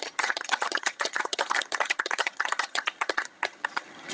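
A small group of people clapping by hand, the separate claps thinning out and stopping about three and a half seconds in.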